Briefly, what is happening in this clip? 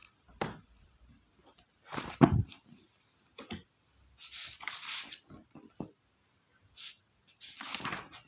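Paper pages of a thick book being turned and flipped, in scattered rustling bursts with soft knocks of hands and pages on the book.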